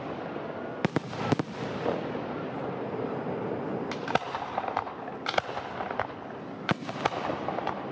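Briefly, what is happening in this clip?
Aerial fireworks display: a fast, irregular series of sharp shell bursts and bangs over continuous crackling, with no let-up.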